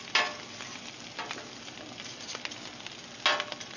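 Chopped pork sizzling steadily on a Blackstone flat-top griddle while a metal spatula scrapes and clacks against the griddle top as the meat is pushed into piles, with two louder scrapes, one about half a second in and one near the end.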